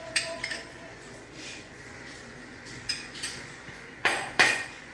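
A metal spoon clinks against a bowl and saucepan several times as butter is scooped into the pan, the two loudest clinks close together near the end. Boiling water hisses faintly underneath.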